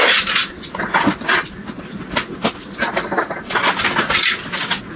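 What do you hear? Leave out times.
Irregular rustles, scrapes and light clicks of hands and tools working at a racing seat's mounting inside a car's door opening.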